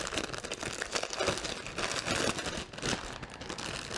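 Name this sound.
plastic wrap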